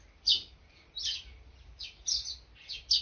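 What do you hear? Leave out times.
Small songbirds chirping.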